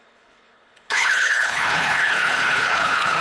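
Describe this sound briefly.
A few short beeps and clicks.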